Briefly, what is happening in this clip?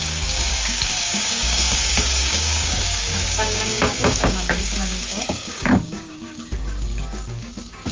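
Onion, garlic and tomato sizzling in hot oil in a stainless steel pan, stirred with a wooden spatula that clicks and scrapes against the pan.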